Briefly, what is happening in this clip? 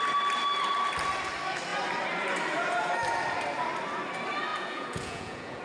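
Several people shouting and calling out across a large echoing hall.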